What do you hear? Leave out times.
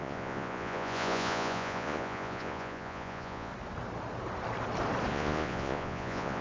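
Ocean surf.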